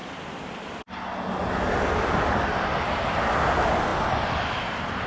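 Road traffic on a highway: steady tyre and engine noise of passing vehicles, beginning after a sudden cut about half a second in and swelling as a vehicle goes by.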